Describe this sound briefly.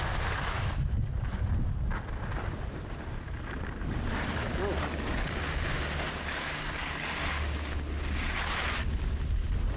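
Wind buffeting the microphone of a camera carried by a skier moving downhill, under the hiss and scrape of skis on packed snow that swells and fades with the turns.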